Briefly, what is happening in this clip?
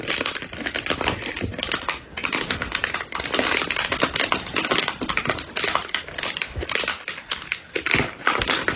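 Dalmatian puppies chewing and worrying a plastic bottle: a constant, irregular crinkling and crackling of thin plastic.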